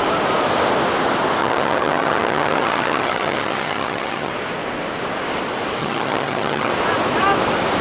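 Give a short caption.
Ocean surf breaking and washing up a sandy beach, a steady rush.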